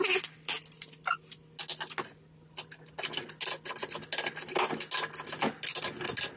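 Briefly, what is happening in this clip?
Irregular small metal clicks and clinks of lug nuts and washers being handled and threaded onto a car wheel's studs by hand, over a faint steady hum.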